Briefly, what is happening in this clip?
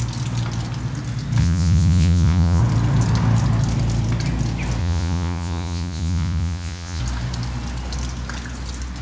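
Thunder.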